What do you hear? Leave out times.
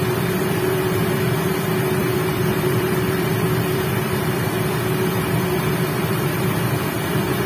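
Portable induction cooker running under a lidded wok of simmering chicken: a steady electrical hum with one held tone over the whir of its cooling fan.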